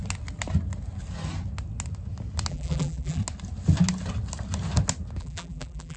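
Wood fire crackling and popping in the open firebox of a wood-burning tent stove, over a steady low rumble of the burn. A few heavier wooden knocks come as split logs are set onto the fire.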